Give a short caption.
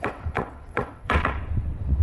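Steel cleaver chopping garlic cloves on a wooden cutting board.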